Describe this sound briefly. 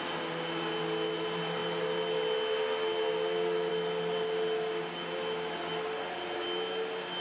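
Hoover WindTunnel 2 Pet Rewind bagless upright vacuum cleaner running on carpet: a steady motor whine over rushing airflow.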